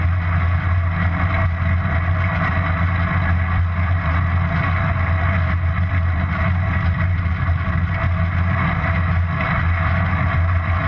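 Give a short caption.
Steady wind rush and low rumble on a GoPro's microphone while riding a bicycle.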